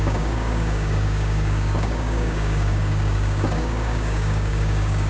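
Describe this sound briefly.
REED A30HP Rockmaster concrete line pump running steadily under load while pumping pea-gravel concrete.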